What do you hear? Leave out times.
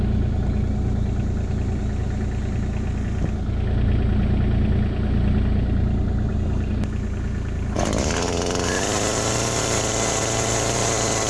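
Bobcat E26 mini excavator's diesel engine running steadily with a constant hum.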